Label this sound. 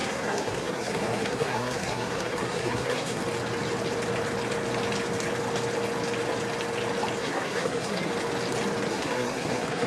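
rain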